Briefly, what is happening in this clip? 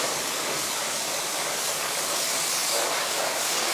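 High-pressure car-wash lance spraying water onto a camper van's body with a loud, steady hiss.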